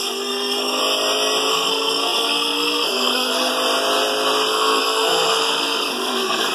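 Race car engine accelerating hard and shifting up twice: its pitch climbs steadily, drops sharply about halfway through, climbs again and drops once more near the end.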